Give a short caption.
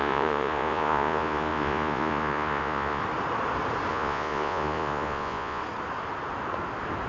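Boeing 777-300ER on landing approach, its two GE90 turbofans making a loud jet roar with a whine that drops slightly in pitch.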